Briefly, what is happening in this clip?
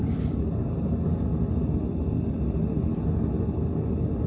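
Gas burner of a metal-melting furnace running steadily, with a few sharp metal clinks as the steel lid and crucible tongs are handled.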